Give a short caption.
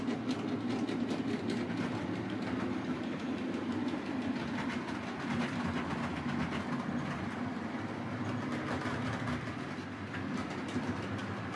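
Model train running on the track: a steady electric-motor hum with quick clicking of the wheels over the rail joints.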